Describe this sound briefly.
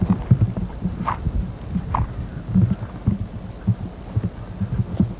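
Irregular low thumps and knocks of handling noise on a hand-held camcorder's built-in microphone as the camera is carried and swung about, with a few sharper clicks.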